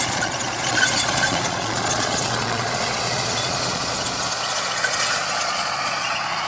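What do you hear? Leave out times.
Mahindra 605 tractor's diesel engine running under load while its rotavator churns through the soil, a steady hum with a wide grinding rush.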